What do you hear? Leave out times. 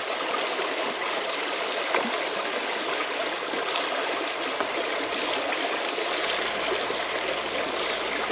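A river flowing, a steady rushing and trickling of water, with a few small clicks now and then.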